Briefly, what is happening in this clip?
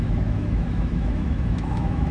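Ambulance siren heard from inside the moving ambulance over steady engine and road noise.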